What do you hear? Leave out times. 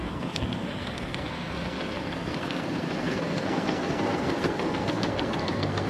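A G-scale model Taurus electric locomotive and its passenger cars running along outdoor garden-railway track: a steady rolling rumble with scattered light clicks, growing louder as the train draws near.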